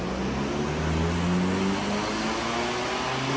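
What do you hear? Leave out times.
Supercharged Honda Civic FN2 Type R's K20 2.0-litre four-cylinder engine making two full-throttle pulls on a rolling-road dyno.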